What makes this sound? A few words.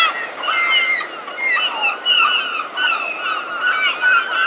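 bird flock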